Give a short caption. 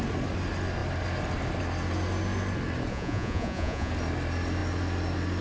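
Yamaha Grizzly ATV engine running hard at a steady pitch, heard from on board at trail speed.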